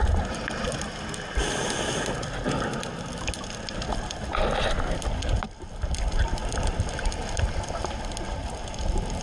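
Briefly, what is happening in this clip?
Underwater sound picked up through a camera housing on a scuba dive: irregular sharp clicks and crackles over a low rumbling noise.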